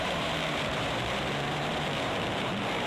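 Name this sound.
motorcycles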